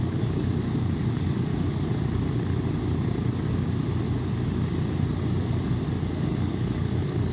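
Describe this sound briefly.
Boeing B-17 Flying Fortress's four Wright R-1820 Cyclone nine-cylinder radial engines running steadily on the ground, a dense, even propeller-driven rumble with no change in power.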